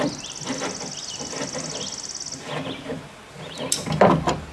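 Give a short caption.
Channel-lock pliers gripping and turning a rusted CB antenna ball mount to break it loose: metal clicks, scrapes and knocks.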